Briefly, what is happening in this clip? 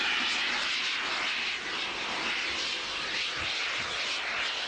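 Steam locomotive (Southern Railway Schools Class 4-4-0 No. 30926 'Repton') hissing loudly with steam.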